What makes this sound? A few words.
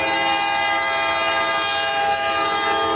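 train horn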